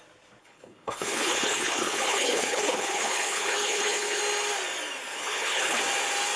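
Electric hand mixer switched on about a second in, running steadily as it beats egg whites into a stiff meringue. Its sound dips briefly past the middle, then picks up again.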